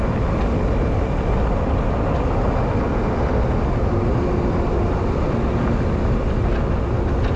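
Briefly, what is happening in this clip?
Steady rush of wind on the microphone mixed with the fat tyres of a Foes E-Ticket full-suspension bike rolling down a dirt road, with a few faint clicks from the bike and gravel.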